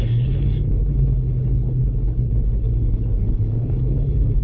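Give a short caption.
Off-road vehicle driving on a sandy desert track: a steady, loud low rumble of engine and tyres on sand.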